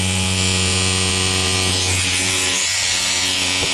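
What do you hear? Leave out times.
Homemade scrub-brush bristle bot buzzing loudly and steadily as its vibration motor shakes the bristles against a hard floor.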